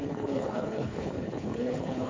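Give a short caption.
Motorcycle engine running while riding, its pitch sliding up and down as the throttle changes, over steady wind and road noise.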